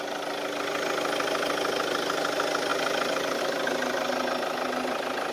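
Chevrolet Captiva's VCDi 16-valve diesel engine idling steadily, heard close up with the bonnet open.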